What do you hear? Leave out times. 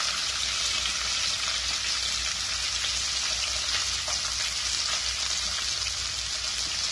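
Sliced onions sizzling in hot oil with fried whole spices in a pot: a steady frying hiss as handfuls of onion are added.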